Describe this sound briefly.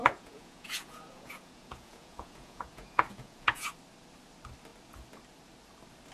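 Kitchen work: irregular sharp knocks and clicks of utensils and dishes.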